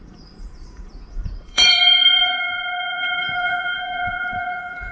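A cast-metal trailside bell on a post, the kind rung to warn bears away, struck once about one and a half seconds in. It rings on with a clear chord of several tones that slowly fades.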